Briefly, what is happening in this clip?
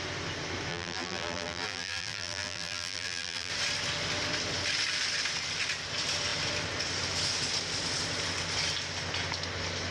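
Hitachi 870 LCR demolition excavator's six-cylinder Isuzu diesel engine working steadily under load, its hydraulics driving the crusher.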